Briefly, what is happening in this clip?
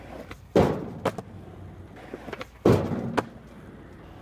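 Skateboard on asphalt.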